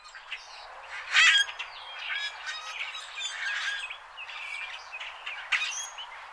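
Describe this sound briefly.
Common grackles calling: a continuous chatter of overlapping calls.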